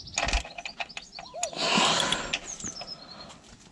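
Metal clicks and knocks of a ratchet and 18 mm socket being worked on a car's oil-pan drain plug, a socket one size too big for the 17 mm plug, which won't undo. Birds chirp in the background.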